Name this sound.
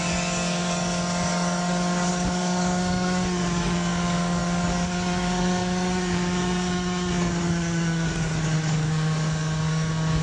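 scooter engine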